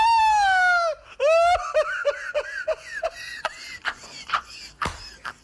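A man's loud, high-pitched laughter: one long shrieking squeal, then a second whoop and a run of short 'ha's that taper off. A few sharp hand claps come in the second half.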